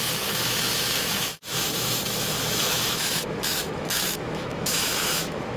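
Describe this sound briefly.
Wire-feed welder arc crackling on steel during welding.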